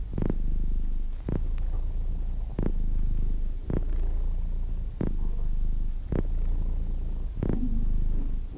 Linden, Randburg, South Africa - My Purring Cat
Lying in Bed. My cat next to me. Primo EM172's to Sony ICD-UX512F.
7 August 2016, ~20:00